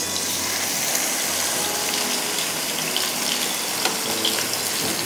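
A marinated beef undercut sizzling steadily in hot oil in a wok. The sizzle starts as the meat is laid in, with a couple of light clicks near the end.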